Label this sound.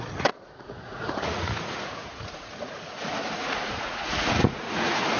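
skateboard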